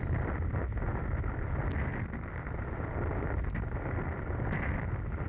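Wind buffeting the microphone of a camera on a moving kiteboarder, over the hiss and splash of the board cutting through choppy water, with a few sharp splashes.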